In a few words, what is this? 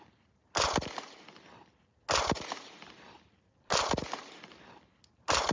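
pistol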